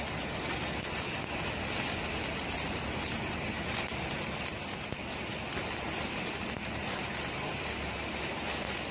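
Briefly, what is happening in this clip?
Stick (shielded metal arc) welding: the arc crackles and sizzles steadily as a vertical bead is run up a seam in steel plate.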